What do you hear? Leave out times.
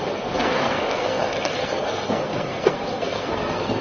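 Blitz chess moves.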